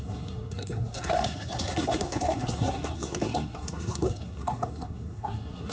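Soft, close-up wet clicks and squelches from fingers working stew-soaked white rice on a plate, busiest in the first half and then thinning out to scattered clicks.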